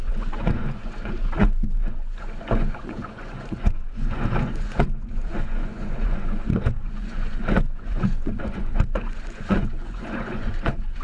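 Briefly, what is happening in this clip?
Wind buffeting the microphone of a camera mounted in a small Optimist sailing dinghy, a loud, uneven rumble with irregular thumps. Under it is the rush and slap of choppy water against the hull as the boat sails in a strong breeze.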